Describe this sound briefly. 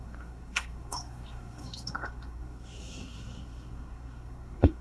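Bubble gum chewed close to the microphone.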